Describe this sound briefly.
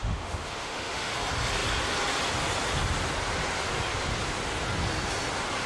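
ICE 3 high-speed train passing at speed.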